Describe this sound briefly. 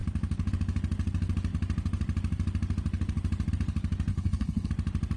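Yamaha XT660Z's single-cylinder engine running steadily through a Dominator exhaust with the medium dB killer fitted.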